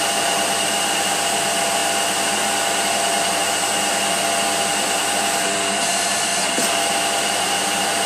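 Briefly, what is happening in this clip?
Emco PC50 CNC lathe running a turning pass on a brass rod: a steady mechanical whine with several constant tones from the spindle drive and axis motors, taking the rod from 8.2 to 7.8 mm diameter.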